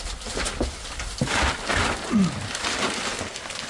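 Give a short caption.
A few short knocks from objects being handled, with faint rustling between them.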